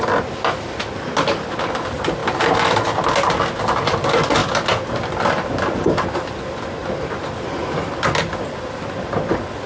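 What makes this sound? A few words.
vacuum cleaner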